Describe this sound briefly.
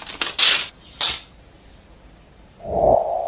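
Unboxing handling noise: the phone's plastic wrap and protective film crinkling and tearing as they are peeled, with sharp clicks and crackles from the packaging.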